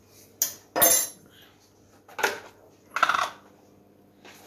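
Metal teaspoon, spice jars and jar lids clinking and knocking on a stone countertop while spices are measured out: four short clinks, the loudest, with a brief ring, about a second in.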